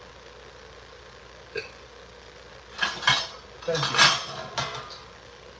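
Dishes and kitchen utensils clattering: a faint click about two seconds in, then two short bursts of clinks and knocks in the second half.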